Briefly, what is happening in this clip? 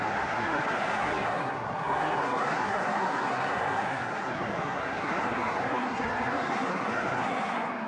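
Road traffic: a steady rush of passing cars and tyres.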